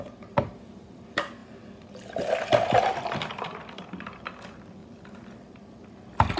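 Liquid being poured into a cup for about a second and a half, starting between one and a half and two and a half seconds in, with a few light knocks and clicks before it and a short clatter near the end.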